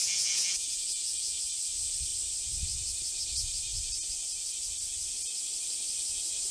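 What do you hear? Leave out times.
Insects droning steadily in a high, finely pulsing chorus.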